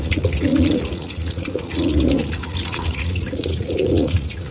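Rock pigeons cooing: three short, low, warbling coos about a second and a half apart, over a low outdoor rumble and faint scattered clicks.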